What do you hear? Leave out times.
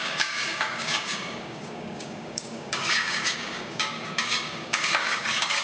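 Welder tack-welding a steel-tube gantry.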